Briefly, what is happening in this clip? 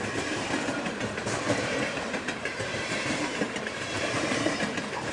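Norfolk Southern coal train's freight cars rolling past close by, the wheels clicking over the rail joints in a steady repeating rhythm under a continuous rumble, with a steady high ringing tone over it.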